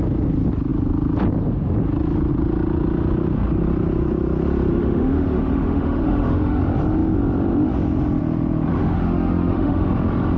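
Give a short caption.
Dirt bike engine running steadily at moderate revs while riding a rough gravel track, heard close up from the bike.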